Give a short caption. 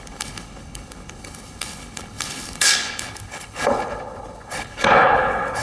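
Chopping with a blade on wood.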